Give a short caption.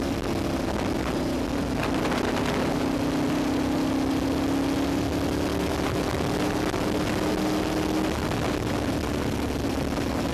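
Ducati 1098's L-twin engine pulling steadily at highway cruising speed, its note dipping and rising slightly a few times, with wind rushing over the microphone.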